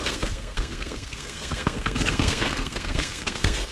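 Downhill mountain bike running fast over a rough dirt and rock trail: tyres on the ground, with a constant rattle of knocks and clicks from the bike, over a heavy rumble of wind on the microphone.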